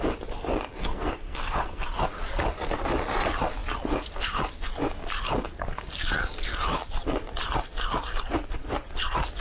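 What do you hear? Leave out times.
Frozen matcha ice chunks dusted with shaved ice, bitten and chewed close to the microphone: dense, continuous crunching with no pauses.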